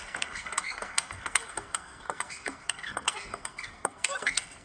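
Table tennis rally: the ball clicking off the rackets and the table in quick, irregular succession, with short squeaks of shoes on the court floor.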